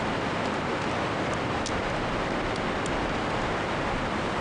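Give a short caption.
Steady rushing of river rapids.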